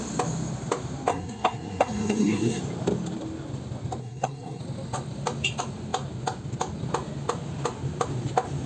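Light, sharp clicks repeating evenly, about three a second, over a low background hum.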